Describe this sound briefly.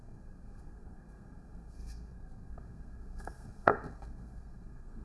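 Carving knife paring thin cuts from a small jelutong block, with faint scraping strokes and a short tick.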